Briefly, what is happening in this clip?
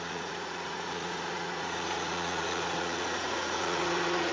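Kubota M6040 tractor's diesel engine running steadily under load while its rotary tiller works the soil. The sound grows louder as the tractor comes close.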